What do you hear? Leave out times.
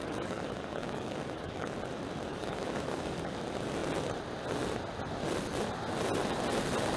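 Onboard audio of a small radio-controlled plane in flight: a steady rush of wind over the airframe and microphone mixed with the propeller.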